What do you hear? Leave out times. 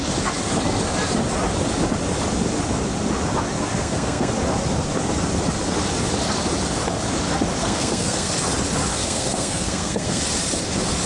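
Passenger train running on the rails, heard from an open carriage window: a steady rumble with the clickety-clack of wheels over the track.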